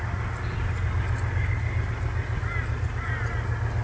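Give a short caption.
Distant GE diesel-electric freight locomotive approaching.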